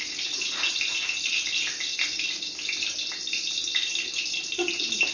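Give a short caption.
Kitchen cooking sounds: a steady hiss from the stove and pan.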